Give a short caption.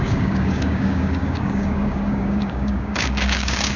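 Crinkling and crackling of a plastic bag with small scattered clicks as kittens push and nose at it.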